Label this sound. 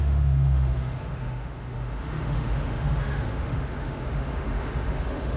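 vehicle engine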